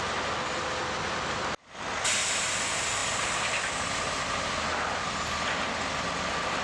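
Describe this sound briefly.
Heavy diesel log truck's engine running steadily as it pulls slowly forward.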